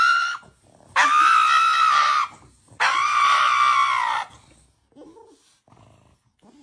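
Pug screaming during a nail trim: three long, high-pitched wails, the last two each more than a second long, with short breaks between them.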